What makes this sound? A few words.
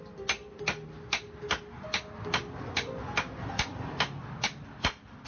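forging hammer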